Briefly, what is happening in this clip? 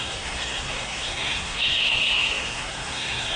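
Songbirds calling and chattering in a steady high-pitched stream.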